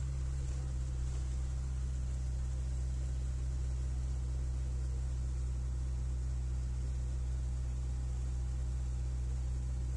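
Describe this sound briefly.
Bus engine and road noise heard from inside the cabin: a steady, loud, low drone as the bus cruises along.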